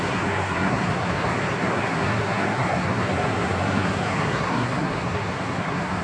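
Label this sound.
background rumble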